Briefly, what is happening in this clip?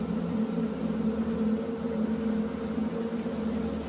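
Steady low mechanical hum with a few constant tones over a rumble, unchanging throughout.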